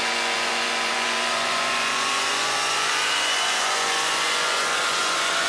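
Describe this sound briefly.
Motorcycle engine at racing speed, picked up by the onboard camera, its revs falling and climbing several times as the bike brakes into corners and accelerates out, over steady wind rush.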